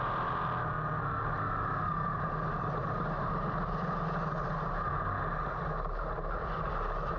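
305 sprint car's V8 engine running steadily on the dirt track, heard loud from the onboard camera in the cockpit.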